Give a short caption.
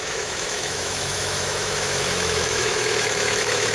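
Land Rover Freelander 2 SUVs driving slowly past one after another on a gravel track: engine running and tyres on gravel.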